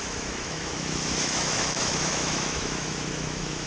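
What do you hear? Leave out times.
Small waves breaking and washing up a pebble beach, in slow repeated surges, with wind buffeting the microphone.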